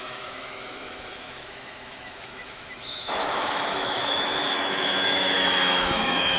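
Radio-controlled model airplane's motor whining at high speed as it flies past. Faint at first, then about three seconds in the high-pitched whine comes in suddenly and slowly falls in pitch as the plane passes.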